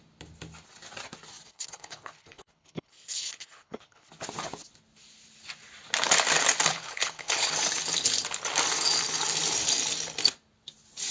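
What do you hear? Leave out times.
Small plastic building bricks clattering and rattling against one another as hands pour them out and spread them over the table, mixed with the crinkle of the plastic parts bag.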